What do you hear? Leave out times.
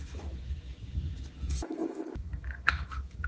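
Brass pipe fitting handled in the fingers while white PTFE thread seal tape is wrapped onto its threads: faint scratching, crinkling and small clicks.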